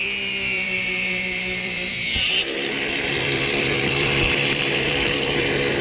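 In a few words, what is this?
angle grinder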